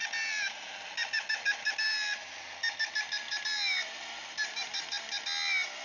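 Painted tin toy chicken moving by itself, its mechanism clattering in bursts of rapid clicks with squeaky, falling chirps, about one burst every second and a half. It is a noisy one.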